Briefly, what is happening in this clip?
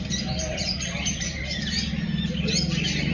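A flock of caged lovebirds and finches chirping and twittering together in many overlapping short calls, over a steady low hum.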